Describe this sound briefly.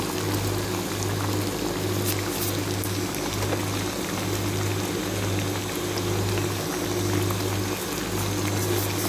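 Thick, milky chicken-pastel sauce bubbling at a simmer in a stainless steel pot, as it cooks down and thickens.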